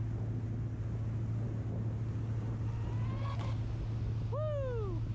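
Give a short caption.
Inboard engine of a wake boat droning steadily under way, with wind on the microphone and water rushing past the hull.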